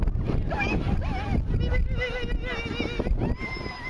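Wind buffeting the microphone with a steady low rumble. Over it come high-pitched, wavering calls in the second half, ending in one long drawn-out call.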